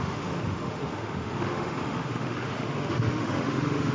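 Light truck's engine running at idle, a steady low rumble, with one short knock about three seconds in. Near the end a motorcycle engine comes closer and grows louder.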